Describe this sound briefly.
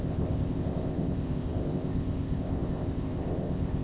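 In-car ride noise of a WMATA Breda 2000 Series Metrorail car under way: a steady rumble of wheels on rail.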